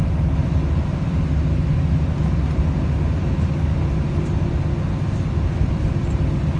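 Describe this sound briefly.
Volvo FH 500 truck's 13-litre inline-six diesel running with a steady low drone while driving.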